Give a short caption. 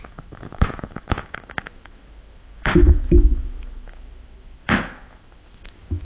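Close-miked handling sounds of a plastic lighter and a glass jar candle: irregular sharp clicks and taps with a few short hissing bursts, as the lighter is flicked and the jar is handled.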